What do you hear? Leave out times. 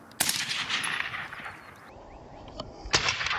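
Rifle shots through an ASE Utra Dual762 suppressor, each a sharp crack trailing off in a long echo.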